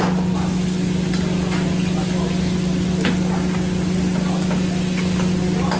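Pork ribs being stirred in a stainless steel pan with a metal spoon: scattered clicks and scrapes of the spoon against the pan, the sharpest just at the start, over a steady low hum.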